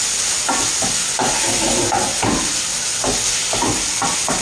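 Diced pumpkin and sausage sizzling as they brown in a frying pan, stirred with a utensil that knocks and scrapes against the pan about eight times at irregular intervals.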